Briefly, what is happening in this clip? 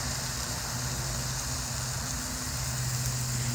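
Ground beef sizzling in a small electric contact grill, over a steady low hum.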